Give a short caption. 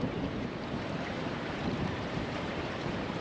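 Ocean surf.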